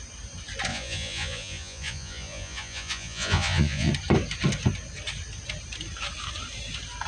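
Enamelled copper magnet wire being rubbed and scraped clean by hand: faint scratchy ticks and small clicks, with a few soft knocks about halfway through. The scraping strips the wire's varnish so solder will stick to it.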